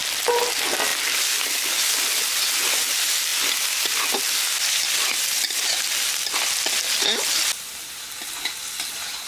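Chopped tomatoes sizzling in hot oil and spice paste in a metal kadai, stirred with a spatula that scrapes and clicks against the pan. The sizzle drops suddenly to a quieter level about seven and a half seconds in.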